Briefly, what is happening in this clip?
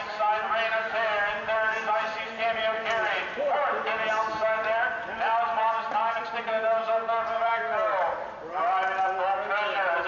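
Race announcer's voice over a public-address loudspeaker, calling the harness race rapidly and without pause.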